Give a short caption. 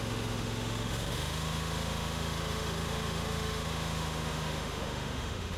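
Riding mower's 24 hp Briggs & Stratton V-twin engine running just after its head gasket replacement.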